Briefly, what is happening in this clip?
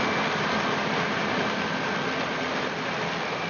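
Massey Ferguson 9560 combine running steadily while harvesting corn.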